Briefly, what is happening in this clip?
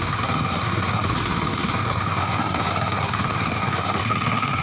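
Small engine-driven water pump running steadily at a fast, even beat, drawing water out of a dug pit through its suction pipe.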